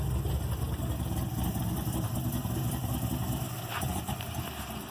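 Chevrolet Corvette Z06's 7.0-litre V8 running at idle, a deep, choppy exhaust note. It gets quieter over the last second or so.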